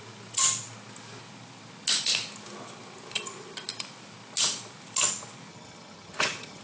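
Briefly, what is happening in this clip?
A clear plastic RJ45 plug being pushed into and pulled out of an RJ45 coupler: about ten sharp plastic clicks and small rattles, irregularly spaced.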